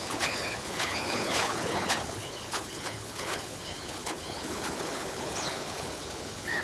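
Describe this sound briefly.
Sea waves washing on the shore in a steady rush, with short high bird calls chirping on and off throughout.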